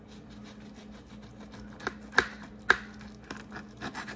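Kitchen knife sawing through a rolled tortilla breakfast wrap on a plate: soft crackling of the tortilla being cut, with a few sharper clicks a couple of seconds in.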